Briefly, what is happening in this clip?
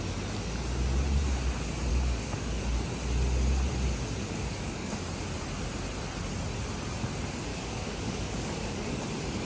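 Steady, even outdoor hiss with no distinct events.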